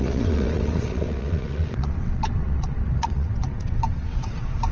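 Car road rumble heard from inside the cabin. About two seconds in, the turn-signal indicator starts clicking, an even tick-tock about every 0.4 s, as the car turns.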